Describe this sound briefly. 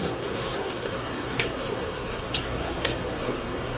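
Soft, scattered crunches and clicks of crispy fried fish being pulled apart by hand and picked off the bone, with chewing.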